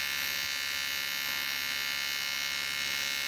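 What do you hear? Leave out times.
TIG welding arc buzzing on a cast-iron Yamaha RXZ engine casing as a leak is welded from the inside.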